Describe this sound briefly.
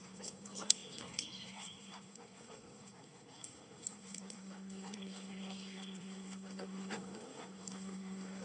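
Dogs panting and moving about on grass, with scattered small clicks and rustles.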